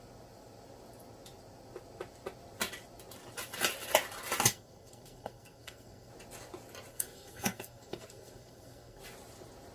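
Box cutter slicing through packing tape on a small cardboard box, with a burst of scraping and cutting about three to four and a half seconds in. Scattered clicks and taps of the box and blade being handled.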